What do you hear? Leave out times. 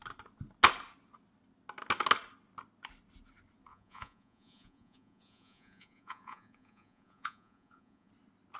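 3D-printed plastic parts being handled and fitted together: scattered clicks, knocks and short scrapes of plastic on plastic.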